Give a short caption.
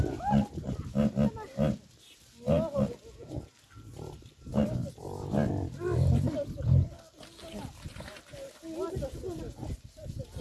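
A herd of yaks grunting in low, repeated bursts, mixed with people's short herding calls to the animals.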